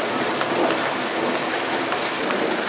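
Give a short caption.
Heavy thunderstorm rain pouring down steadily, with drops close by landing in sharp ticks.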